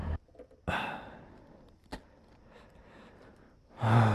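A person's heavy exhales and a sigh close to the microphone, with a single sharp click between them. A low hum stops abruptly just after the start. The loudest sound is a voiced sigh or grunt near the end.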